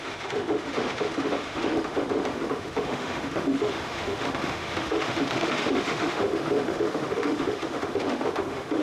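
Steady rain pattering on a window.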